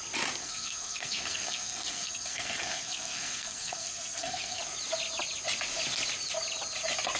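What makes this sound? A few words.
hoe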